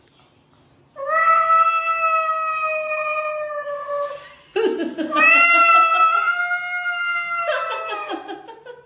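A cat yowling at another cat in a standoff: two long, drawn-out wails. The second opens with a low growl and fades away near the end.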